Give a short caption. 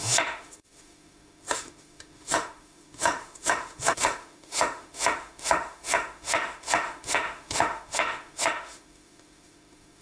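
Kitchen knife slicing peeled raw potatoes on a wooden cutting board.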